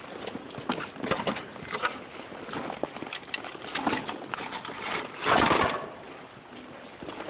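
Footsteps crunching on loose stone, irregular steps, with one louder scuffing crunch about five and a half seconds in.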